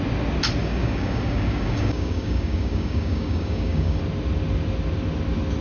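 Power isolator switch for an air conditioner being switched on: one sharp click a little over half a second in, and a fainter click about two seconds in, over a steady low rumble.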